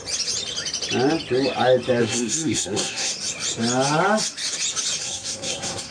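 Budgerigars chattering and warbling in a dense stream of quick chirps, with a man's voice murmuring twice over them.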